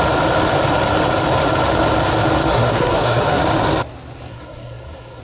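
Electric gooseneck kettle heating water toward its 205°F setting: a steady rumbling hiss of water near the boil, which cuts off suddenly about three and a half seconds in, leaving only a faint low hum.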